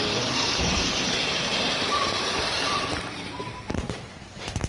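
Model LNER A4 locomotive (No. 4498) running along the layout track with coaches, a steady motor-and-wheel noise that fades about three seconds in. A few sharp clicks follow near the end.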